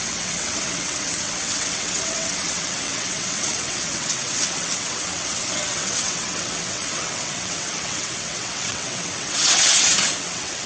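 Steady hiss of shop background noise with a faint low hum, and a brief louder rush of noise about nine and a half seconds in.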